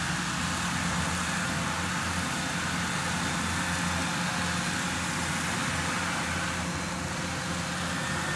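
Engine of a small tracked carrier loaded with rice sacks, running at a steady speed as it drives along.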